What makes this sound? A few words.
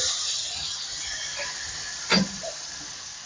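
frying pan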